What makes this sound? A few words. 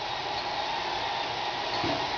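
baby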